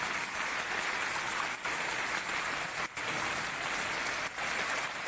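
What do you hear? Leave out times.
Steady rush of muddy floodwater pouring across a road, the overflow of a waterfall swollen by heavy rain.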